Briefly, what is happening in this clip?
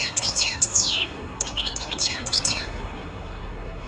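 European goldfinch singing.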